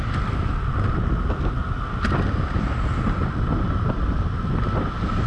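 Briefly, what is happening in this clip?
Wind buffeting the microphone on a fast bicycle descent: a dense, steady low rumble with a steady high-pitched whine running through it and a few faint clicks.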